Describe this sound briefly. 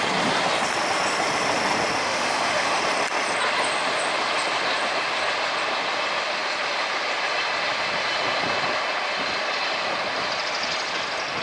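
Freight train rolling past on the line: a steady rush of wheel-on-rail noise that slowly fades as it draws away.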